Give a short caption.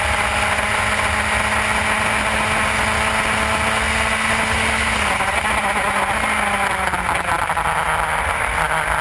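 Onboard sound of a Formula F (F1600) open-wheel race car's engine running hard at high revs, with wind rushing past the cockpit.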